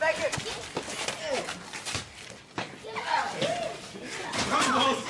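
Children's voices shouting and calling out over one another, with a few sharp knocks, the loudest about four and a half seconds in.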